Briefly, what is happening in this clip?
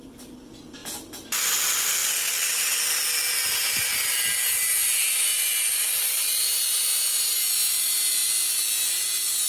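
Angle grinder cutting through a metal bicycle frame tube.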